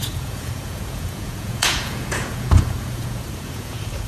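Binoculars being handled: three short sharp clicks in the second half, the last with a light knock, over a faint low room hum.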